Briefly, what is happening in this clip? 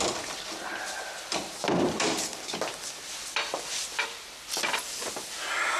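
Footsteps on a hard floor with scattered knocks and thuds of furniture as a man crosses an office and sits down in a leather armchair.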